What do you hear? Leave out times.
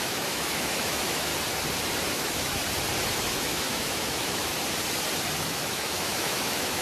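Torrential rain falling in a steady, dense hiss.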